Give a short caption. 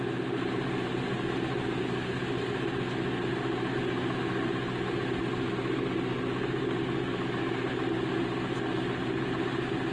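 Small 5-volt DC motor salvaged from an old CD drive running steadily, driving a belt to a large pulley wheel: a continuous whirring hum.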